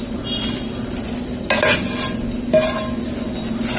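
Metal pan and spoon clinking and scraping against a stainless steel mixer-grinder jar as sautéed mint and coriander leaves are tipped in: a couple of sharp clinks with a short ring about two seconds in and another near three seconds.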